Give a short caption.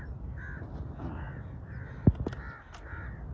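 Crows cawing over and over, a string of short calls. Three sharp clicks cut through.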